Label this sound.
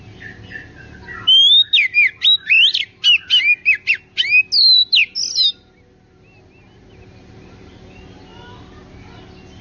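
magpie-robin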